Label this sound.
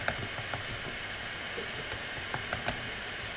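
stylus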